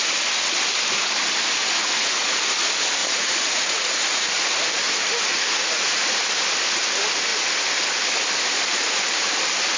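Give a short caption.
Small mountain stream rushing and splashing over boulders in a steady, even rush of water.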